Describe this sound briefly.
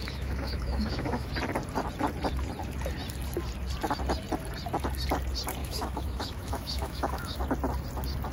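A group of ducks, mostly northern pintails, calling softly at close range: scattered short quacks and chirping notes over a steady low rumble.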